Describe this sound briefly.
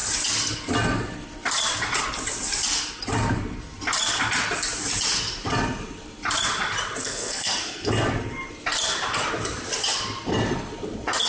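Crimped wire mesh weaving machine running.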